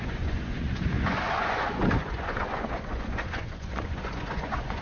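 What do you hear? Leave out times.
Wind buffeting the microphone over the rumble of knobby tyres on a dirt trail.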